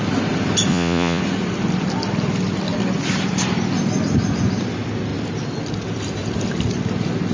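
Liquid fertilizer trickling from a plastic jug into the soil of potted plants, over a low steady hum.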